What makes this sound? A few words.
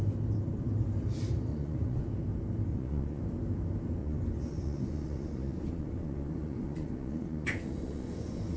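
tram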